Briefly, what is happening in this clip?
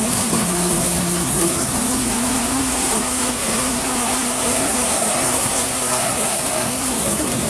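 Jumbo Tokri MA 7 crop thresher running steadily as mustard plants are fed in, a loud machine hum and drone whose pitch shifts slightly now and then.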